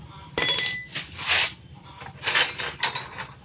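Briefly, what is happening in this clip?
Metal hand tools clinking and clattering against metal.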